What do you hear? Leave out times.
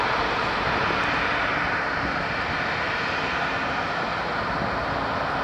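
Twin-engine jet airliner's engines running at low power as it taxis: a steady jet hiss and rumble with a faint hum underneath.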